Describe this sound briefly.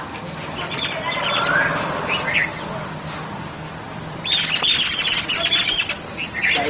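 Birds chirping in repeated bursts of short, high calls.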